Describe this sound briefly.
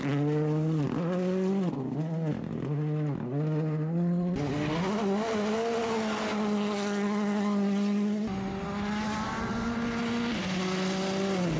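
Turbocharged four-cylinder Rally2 rally car engines (Hyundai i20 N, Ford Fiesta) at high revs on a gravel stage. The revs repeatedly drop and climb again with gear changes and lifts for the corners. Several cars pass one after another in quick succession.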